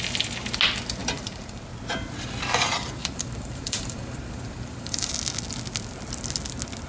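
Hot butter and oil sizzling faintly in a cast iron skillet, with one sharp metal clink about a second in and a few lighter ticks.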